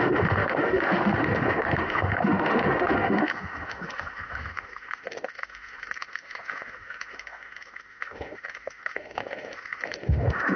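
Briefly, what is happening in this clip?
Water sloshing and gurgling around the camera during snorkeling, with many small knocks and splashes.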